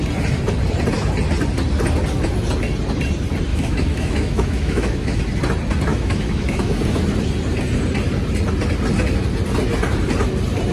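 Freight train cars rolling past, a steady rumble of steel wheels on rail with scattered clicks from the wheels.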